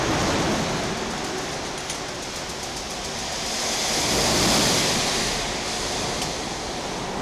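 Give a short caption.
Steady loud roar of road traffic on the bridge roadway beside the walkway, swelling several times as vehicles pass close by.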